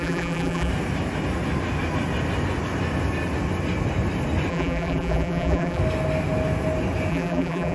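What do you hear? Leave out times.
Jet airliners' engines running at taxi idle.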